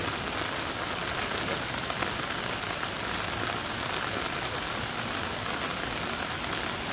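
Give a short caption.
Steady spring rain falling, a dense, even patter of many drops.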